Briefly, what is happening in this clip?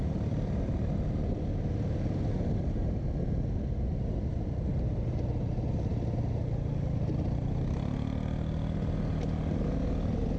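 2014 Honda CRF250L's single-cylinder four-stroke engine running at low trail speed.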